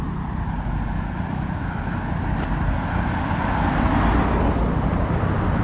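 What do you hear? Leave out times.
Road traffic.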